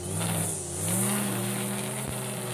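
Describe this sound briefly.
Backpack brush cutter's small petrol engine running under throttle as it cuts grass, its pitch rising and falling as the throttle is worked, with the ticking swish of the cutter head through the grass.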